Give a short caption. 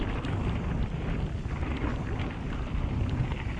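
Wind buffeting the camera microphone and an enduro mountain bike's tyres rolling over wet gravel and mud on a fast descent, with scattered knocks and clatters from the bike over rough ground. Rain patters throughout.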